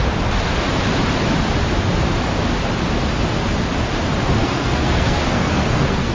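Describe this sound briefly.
Waterfall heard from its base: a loud, steady rush of falling water and the stream running over the rocks below it.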